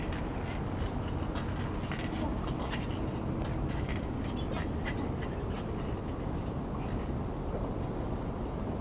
Berlin: Vermessungspunkt Maybachufer / Bürknerstraße - Klangvermessung Kreuzkölln ::: 06.09.2010 ::: 00:43
Berlin, Germany, 6 September 2010